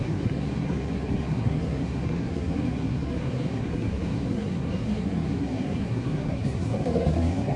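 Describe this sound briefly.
Cabin sound of a 2011 NABI 40-SFW transit bus.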